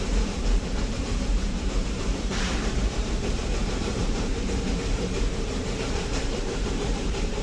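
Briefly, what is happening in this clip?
Steam-hauled train rolling steadily along the track, a continuous low rumble with about three faint brief clicks from the rails.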